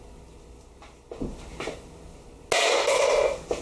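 Two soft knocks, then a sharp clack about two and a half seconds in, followed by a second of rattling ring: the emptied coconut milk can being set down on the stove top or counter.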